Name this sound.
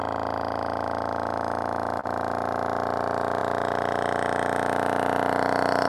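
subwoofer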